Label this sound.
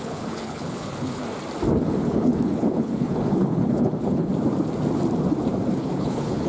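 thunderstorm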